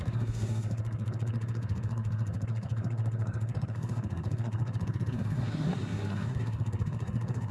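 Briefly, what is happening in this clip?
2021 Realtree UT 400 side-by-side engine just after a cold start.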